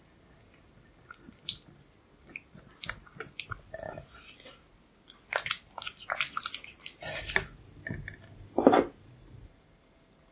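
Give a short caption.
A spatula stirring melting chocolate and butter in a glass bowl set over hot water: soft, sticky squishing and scraping sounds that come in irregular bunches, with a few light taps of the spatula against the bowl.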